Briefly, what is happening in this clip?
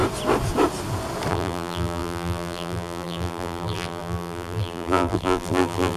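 Honeybees buzzing around an opened hive.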